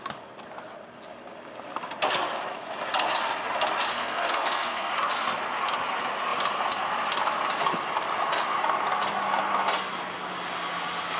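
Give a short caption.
Trolleys carrying bagged banana bunches rolling along an overhead plantation cableway behind a horse, a dense metallic clatter and rattle.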